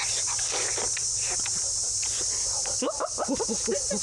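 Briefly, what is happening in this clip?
Continuous high-pitched insect chorus, a steady unbroken drone. Brief voices and scattered light knocks and clicks come through it.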